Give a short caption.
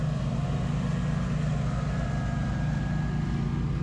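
Small gasoline engine of lawn-care machinery running steadily at a constant speed.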